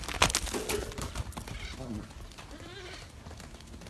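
A young goat bleating several short times, the calls rising and falling in pitch, with a few loud knocks in the first second.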